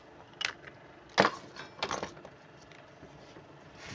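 Several sharp clicks and knocks of hard objects being handled on a workbench, the loudest a little under one and a half seconds in, then a brief soft rustle near the end.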